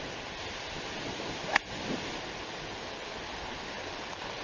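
Steady loud rushing hiss, with one sharp click about one and a half seconds in as a golf club strikes the ball. The hiss drops away suddenly near the end.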